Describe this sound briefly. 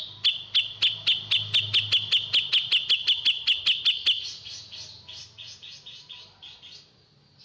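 Cucak jenggot (grey-cheeked bulbul) singing loudly and fast.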